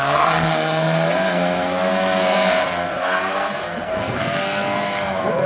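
Renault 5's engine revving hard through a cone slalom. The revs drop and climb again twice, and there is a brief tyre squeal at the start.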